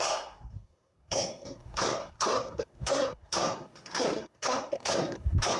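Toy foam-dart blaster firing in quick succession, about a dozen sharp shots at roughly three a second after a short pause, as darts knock over a stack of paper cups.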